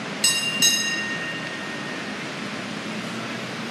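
A small metal bell rings twice in quick succession, the second strike a third of a second after the first, each ring fading over about a second.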